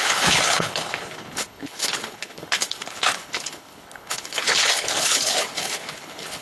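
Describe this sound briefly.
Branches snapping and leaves rustling as they are broken off trees.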